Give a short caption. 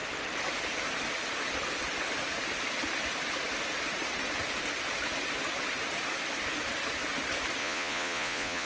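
Small stream of water cascading down a mossy rock channel, a steady running splash.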